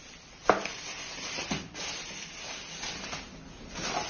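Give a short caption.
Plastic packaging, bubble wrap and foam sheet, rustling and crinkling as it is handled and pulled open, with a few sharp crackles.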